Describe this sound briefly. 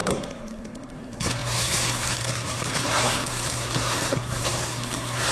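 Kitchen handling sounds while a pizza is topped: knocks and clatter of a metal pizza pan, a spoon scraping tomato sauce across the dough, and plastic gloves crinkling over cheese, over a steady low hum.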